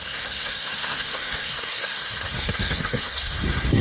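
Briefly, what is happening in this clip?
Small electric drive motor and gears of a handmade RC tracked tractor running with a steady wavering whine and regular clicking from the drivetrain and tracks.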